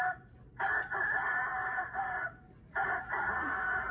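A rooster crowing three times in a row, each crow about a second and a half long with short breaks between.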